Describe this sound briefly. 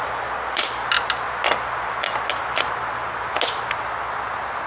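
Time Speciale 8 clipless pedal's spring-loaded mechanism snapping as a shoe cleat is clipped in and twisted out again and again: a series of sharp, irregular clicks.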